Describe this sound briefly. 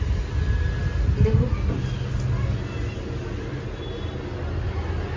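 A steady low rumble, with faint voices in the background.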